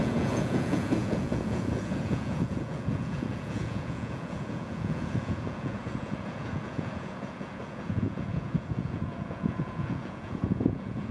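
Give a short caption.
Freight train of railway tank cars rolling past.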